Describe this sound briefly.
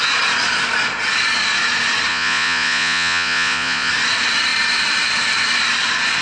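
Electric motor and drivetrain of a homemade RC skid steer, built on a cut-down 1/12-scale RC drift car chassis, whining steadily under throttle as it drifts with its tyres sliding on the floor.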